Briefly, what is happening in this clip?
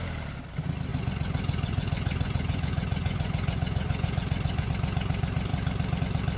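An engine idling steadily.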